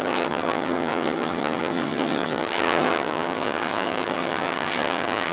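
Heavy wind buffeting the microphone of a dirt bike being ridden on a gravel road, with the motorcycle's engine running steadily underneath.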